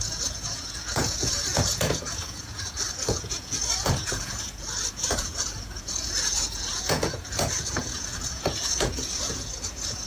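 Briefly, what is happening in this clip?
Sphero robot balls rolling inside wooden frames and bumping into the frame walls.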